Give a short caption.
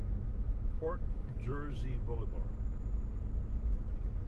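Volvo VNL860 semi truck cruising at highway speed, heard from the cab: a steady low engine and road drone with a constant hum.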